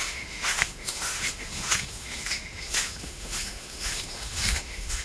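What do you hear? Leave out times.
Footsteps of people walking on a dirt track through long grass, an uneven run of soft crunches and scuffs that goes on throughout.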